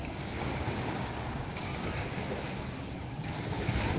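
Small waves washing onto a sandy beach in shallow water, a steady rush of surf with wind buffeting the microphone.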